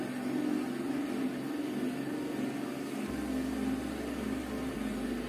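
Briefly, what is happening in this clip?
Hand-cranked cotton candy machine running: a steady mechanical whir and rumble from the spinning head as it throws out melted coloured sugar.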